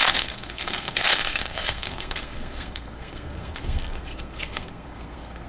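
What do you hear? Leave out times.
Trading cards being shuffled and flicked between the hands, and a foil card pack crinkled and torn open, in short bursts of rustling with a few sharp snaps.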